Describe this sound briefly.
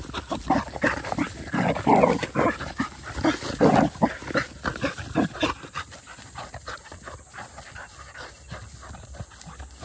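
Two Labrador retriever puppies play-fighting: panting and rough-play dog sounds with scuffling.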